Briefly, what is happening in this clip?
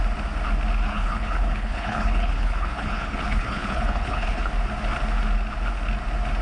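Car driving steadily at road speed: a constant rumble of engine, tyre and wind noise, heaviest in the deep lows.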